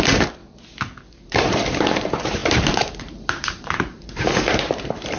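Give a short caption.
Plastic jars of acrylic nail powder being pulled out of a kit and set down one after another: crinkling of packaging and light clacks of the jars.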